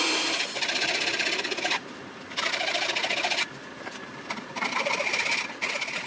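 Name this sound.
hand file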